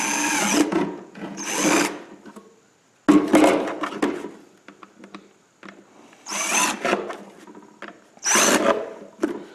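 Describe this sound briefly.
Cordless drill spinning a hole saw through the lid of a plastic coffee canister.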